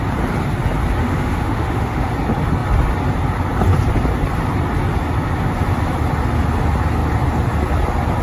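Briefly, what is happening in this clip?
Steady road and wind noise of a car at highway speed: a low rumble of tyres and engine under a hiss of rushing air.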